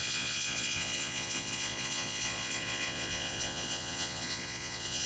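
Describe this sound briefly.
Steel cleaver blank, cut from an old chainsaw blade, ground flat against a spinning grinding wheel: a couple of short knocks.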